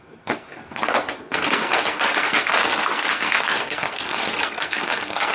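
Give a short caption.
Foil bag of individually wrapped Warheads sour candies crinkling and rustling close to the microphone as a hand rummages through it. A few light crackles come first.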